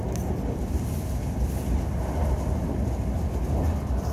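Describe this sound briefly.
Hokkaido Shinkansen bullet train running at speed, heard from inside the passenger cabin: a steady low rumble with a lighter hiss above it.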